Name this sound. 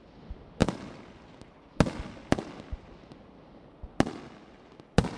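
fireworks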